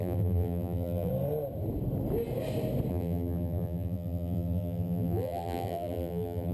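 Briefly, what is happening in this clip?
Sports car engines running and revving as the cars drive slowly past.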